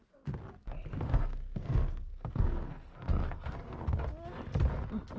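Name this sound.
footsteps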